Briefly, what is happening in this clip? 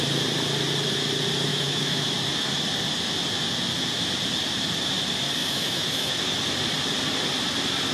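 Steady high-pitched insect drone with a hiss, holding one pitch throughout.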